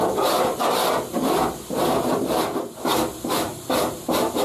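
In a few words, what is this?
rasp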